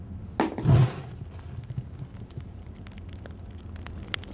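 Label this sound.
fire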